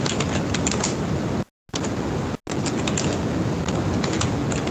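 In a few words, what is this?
computer keyboard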